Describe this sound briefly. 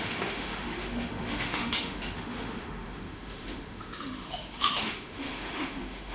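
Someone chewing crunchy potato crisps.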